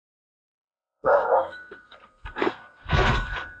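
A man chewing a mouthful of smash burger with crispy edges, heard as three short, soft bursts about a second apart after a moment of silence.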